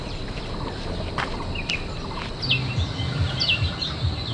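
Small bird calling: a few short chirps, then a sharply falling call repeated about once a second, over a steady outdoor background hum.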